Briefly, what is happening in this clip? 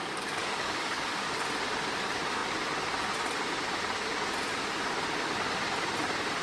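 Steady, even hiss of background noise, with no distinct calls or knocks standing out.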